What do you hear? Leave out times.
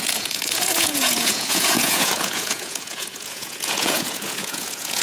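Woven plastic sheeting crinkling and rustling as it is handled and pulled apart into strips.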